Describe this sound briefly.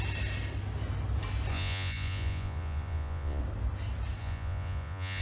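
Loaded freight cars rolling over a steel girder railroad bridge, their wheels squealing in repeated high bursts, over the steady low drone of an EMD MP15DC switcher's diesel pulling the train up a steep grade. The sound fades as the cars move off.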